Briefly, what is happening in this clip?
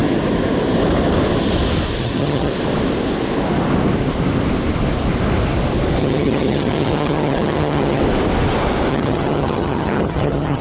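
Surf breaking on a sandy beach.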